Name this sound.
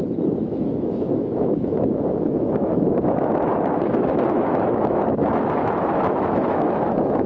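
wind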